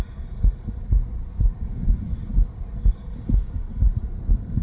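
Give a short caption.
Heart sounds heard through a stethoscope on the chest after light exercise: a quick, regular beat with a whooshing murmur that is more prominent than the beats themselves. This is turbulent blood flow, which the doctor puts down to a stiff left ventricle (diastolic dysfunction) with some regurgitation.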